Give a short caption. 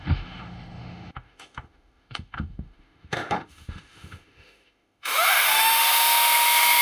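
Homemade battery chainsaw, a 12-volt DC boat-winch motor driving an old McCulloch chainsaw's chain, running with a steady electric whine.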